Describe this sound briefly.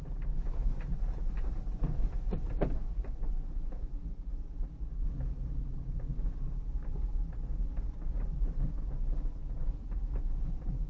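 Inside the cabin of a Hyundai Terracan, its 3.5-litre V6 running at low speed with a deep, steady rumble from engine and tyres on a rough snowy dirt track. Occasional knocks and rattles.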